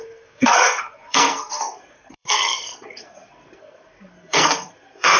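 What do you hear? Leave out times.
A perforated steel spoon scraping and clanking against a steel kadai as grated coconut is stirred, in separate strokes.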